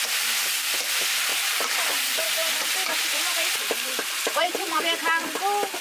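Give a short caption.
Chicken pieces sizzling steadily as they fry in an iron karahi over a wood fire, stirred with a wooden spatula.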